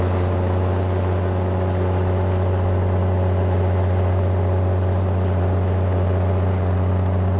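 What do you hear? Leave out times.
Diesel engine of a piece of heavy earthmoving equipment running at a steady speed, a deep even drone that keeps the same pitch throughout.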